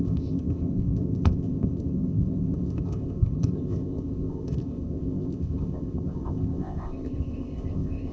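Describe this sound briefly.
Airliner cabin noise on landing.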